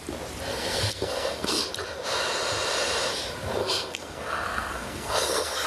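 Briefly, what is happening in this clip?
Close-up eating sounds from a hotpot meal: several noisy slurps with some chewing between them.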